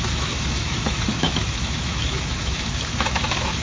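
Garlic, shallots, chili and shrimp sizzling in oil in a pan: a steady hiss over a low rumble. A utensil clinks against the pan about one and a half seconds in, and again in a few quick clinks near three seconds.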